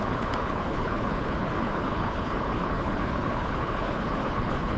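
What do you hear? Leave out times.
Swollen forest stream rushing and splashing over rocks: a steady, unbroken noise of white water.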